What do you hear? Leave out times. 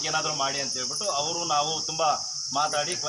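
A man speaking into a microphone, with a steady high-pitched hiss behind his voice throughout.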